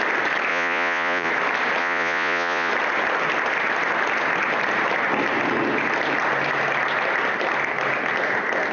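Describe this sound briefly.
An audience applauding loudly and steadily.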